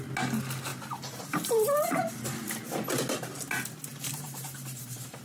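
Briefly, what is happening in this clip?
Barber's tools being handled: about five sharp light clicks and taps spread out, over a steady low hum.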